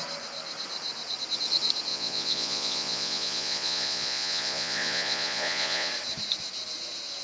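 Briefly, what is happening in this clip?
Cicadas droning steadily with a fast pulsing chirr.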